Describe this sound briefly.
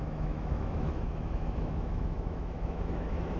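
Yamaha Tracer 9 GT's 890 cc inline-triple engine running steadily at road speed, under heavy wind rumble.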